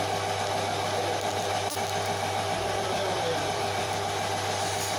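Steady low mechanical hum, with one sharp click about one and a half seconds in.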